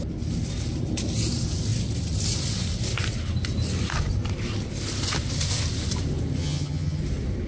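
Footsteps on paving and the rustle of a dry palm frond, with a few sharp clicks and taps about three to five seconds in, over a steady low rumble.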